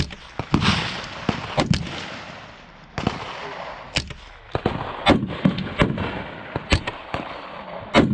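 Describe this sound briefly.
Rifle shots on a busy outdoor firing line.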